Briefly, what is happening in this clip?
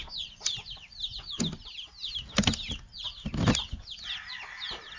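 Backyard chickens calling and clucking, with a rapid run of short, high, falling chirps throughout.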